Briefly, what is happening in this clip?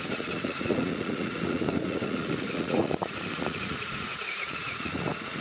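Whine of an HPI RC crawler's electric motor and gearbox, a steady high pitch that wavers a little as the throttle changes, under irregular rumbling surges.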